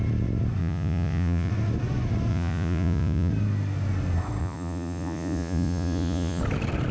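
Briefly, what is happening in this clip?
RC hovercraft's HP server fans running at speed: a loud, steady hum with a whine that bends up and down in pitch as the throttle changes.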